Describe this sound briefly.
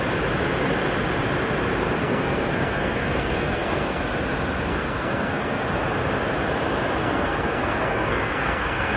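Airbus A330's twin jet engines at takeoff power as it rolls down the runway and lifts off.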